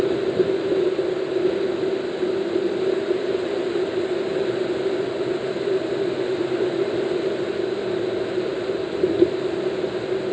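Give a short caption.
Steady engine and road noise of a car cruising on a highway, heard from inside the cabin.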